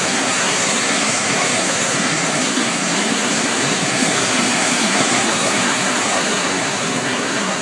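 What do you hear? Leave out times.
Steady wash of ocean surf breaking on a sandy beach, a continuous rushing noise that eases and swells slowly.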